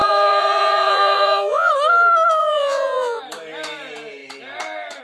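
A girl's singing voice holding a long, loud final note that jumps up about one and a half seconds in, then falls away. Short calls from other voices and a few hand claps follow near the end.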